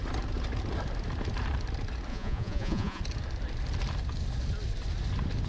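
Wind buffeting the microphone of a camera on a mountain bike riding fast down a dirt flow trail: a steady low rumble with scattered clicks and rattles.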